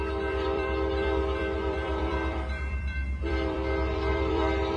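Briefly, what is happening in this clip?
CSX diesel locomotive's air horn sounding a series of long blasts with short gaps between them, over the low rumble of the engine. It grows louder as the train approaches and passes close by.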